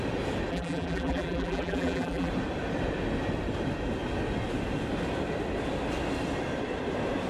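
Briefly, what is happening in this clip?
Freight train of open-top hopper cars rolling past close by: a loud, steady rumble of steel wheels on the rails.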